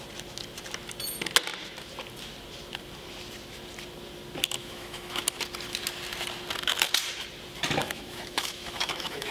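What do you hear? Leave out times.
Foam board being handled and pressed into shape, with scattered crackles and light knocks, over a steady faint hum.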